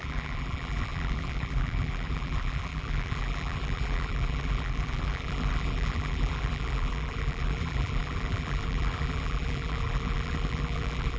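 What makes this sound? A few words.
snowmobile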